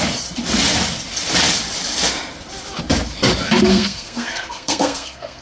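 Plastic kitchen containers and bags being handled: a rustle, then several light knocks and clatters, loudest about three and a half seconds in.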